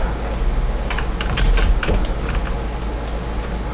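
A few faint, scattered clicks of a computer keyboard over a low steady hum.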